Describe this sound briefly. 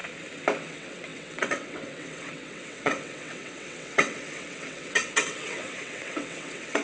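Metal spatula stirring and scraping scrambled egg bhurji in a kadhai, knocking against the pan in irregular sharp clicks, over a faint steady frying sizzle.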